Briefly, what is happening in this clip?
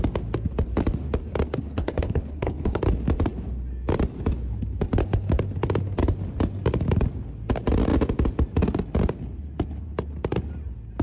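Fireworks going off.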